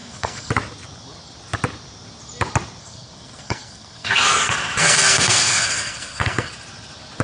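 Basketball bouncing on an asphalt court, a string of sharp, separate smacks spaced a fraction of a second to a second apart. About halfway through, a loud rushing noise rises and lasts about two seconds.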